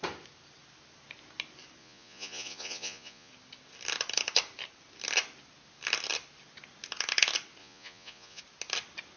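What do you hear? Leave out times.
Small Japanese carving chisel cutting into a tagua nut (vegetable ivory).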